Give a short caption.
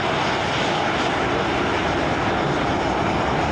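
Boeing 737 jet airliner's twin turbofan engines running, a loud, steady noise with a faint low hum under it.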